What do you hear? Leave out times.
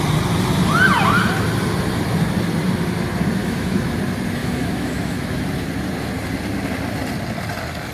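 Fire engine approaching and driving slowly past, its siren winding down with a slowly falling pitch.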